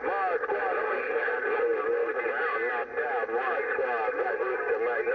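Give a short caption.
Voices of other stations coming in over a President HR2510 radio's speaker: thin, narrow-sounding radio speech with several voices overlapping, too garbled to make out.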